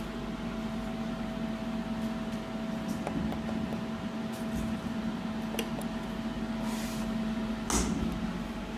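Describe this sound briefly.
A steady hum.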